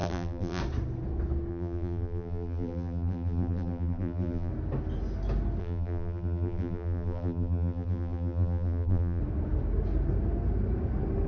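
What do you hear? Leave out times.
Scania K280UD double-decker bus under way, heard from the front of the lower deck: a steady low engine rumble with a whine that rises in pitch several times and drops back between rises.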